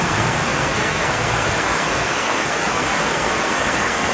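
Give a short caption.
Steady rushing of a shallow creek's flowing water.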